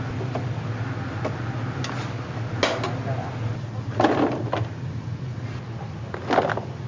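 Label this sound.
utensils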